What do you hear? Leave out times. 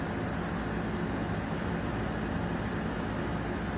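SHW CNC horizontal machining center running through its axis reference routine: a steady mechanical hum with a few held tones over constant noise.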